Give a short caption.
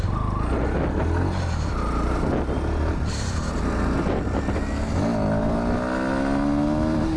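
Motorcycle engine running under way, with wind rushing over the helmet-mounted microphone.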